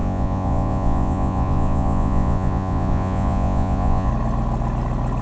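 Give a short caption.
Ram 1500 TRX's supercharged 6.2-litre V8 idling steadily through a newly fitted AWE 0FG exhaust.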